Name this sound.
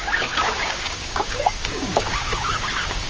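trolling motor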